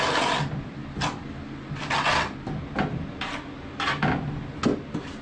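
Steel notched trowel scraping cement-based tile adhesive across the back of a tile: a long stroke at first, then shorter strokes about once a second, with a sharp tap about four and a half seconds in.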